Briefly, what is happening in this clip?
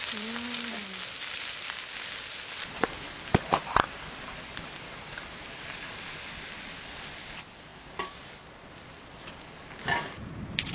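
Fried rice sizzling and crackling in a hot pan.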